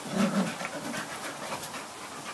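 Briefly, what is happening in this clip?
Two dogs play-fighting, panting, with several short breathy bursts from them.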